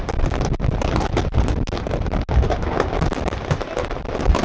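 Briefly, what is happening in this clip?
Aerial fireworks display: a dense, unbroken run of shell bursts.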